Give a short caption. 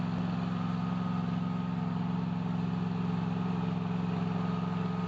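Razorback mini track loader's engine running steadily while the loader is driven and worked on its joystick.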